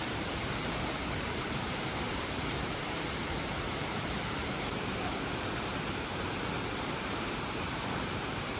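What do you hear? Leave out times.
Waterfall and the stream below it: a steady, unbroken rush of falling and running water.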